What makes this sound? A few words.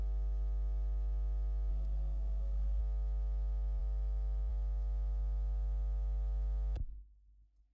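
electrical hum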